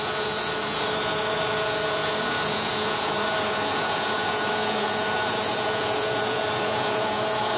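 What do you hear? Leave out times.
Twin-screw fish feed extruder running: a steady machine drone with several steady tones and a high whine.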